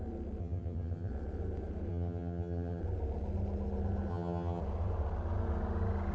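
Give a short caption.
A steady low droning hum with a regular low throb.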